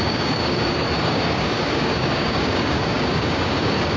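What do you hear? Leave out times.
Fast-flowing river water rushing over rocks, a steady, even wash of noise.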